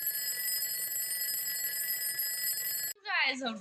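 Twin-bell alarm clock ringing continuously, a steady high jangle that cuts off abruptly about three seconds in.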